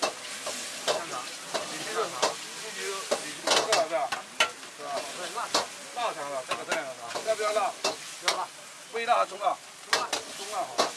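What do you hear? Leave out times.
Metal ladle scraping and clanking against a wok as egg fried rice is stir-fried over a high gas flame, with the rice sizzling steadily underneath. The clanks come quickly and irregularly, some of them ringing briefly.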